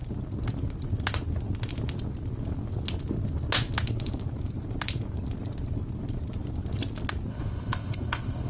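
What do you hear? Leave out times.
Fire crackling in a fireplace: irregular sharp pops and snaps, a handful of them much louder, over a steady low rumble.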